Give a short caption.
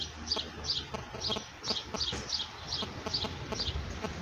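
Small songbird chirping outdoors.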